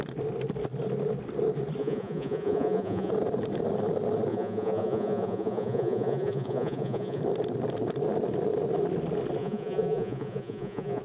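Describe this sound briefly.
Bicycle ride heard from a handlebar-mounted camera: a steady rushing rumble of tyres on the road, frame vibration and wind on the microphone, with small rattles and bumps.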